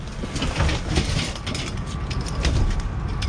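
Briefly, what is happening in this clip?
Rustling plastic trash bags and irregular clattering knocks as the metal tubing of a broken pop-up canopy frame is pulled about inside a steel dumpster.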